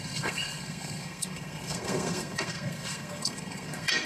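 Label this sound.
hammer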